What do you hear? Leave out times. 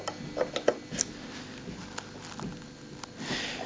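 Hand plane and wooden parts handled on the workbench.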